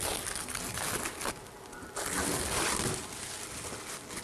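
Plastic protective wrap crinkling and rustling as it is peeled off a 3D printer's clear plastic panels. There are a couple of short sharp rustles, then a louder swell of crinkling about three seconds in.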